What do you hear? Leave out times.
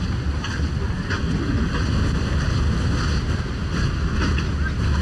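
Wind buffeting the microphone in gusts, a low rumble that swells and fades, over the steady wash of small waves on a sandy beach.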